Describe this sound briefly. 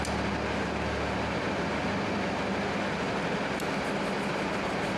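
Steady machine hum and hiss of something running continuously.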